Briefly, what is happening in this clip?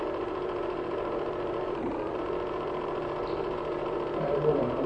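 Home-movie film projector running: a steady mechanical whirr with a constant hum of several fixed tones from its motor and film transport.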